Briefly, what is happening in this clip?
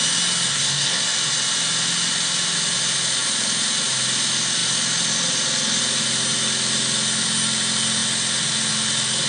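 Cordless drill running steadily, its bit boring into the keyway of a Cyberlock puck-lock cylinder and grinding against the hardened steel pins that stop it getting through.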